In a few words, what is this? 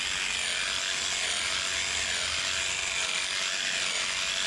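power tool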